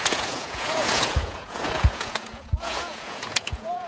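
Slalom skis carving on hard-packed snow, a hissing scrape that swells and fades with each turn, broken by sharp clacks of gate poles being struck and a few low thumps. A few short vocal calls cut through the hiss.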